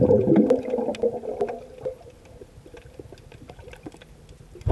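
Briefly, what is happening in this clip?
Muffled underwater water noise picked up by a submerged camera.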